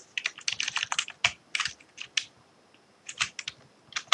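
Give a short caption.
Typing on a computer keyboard.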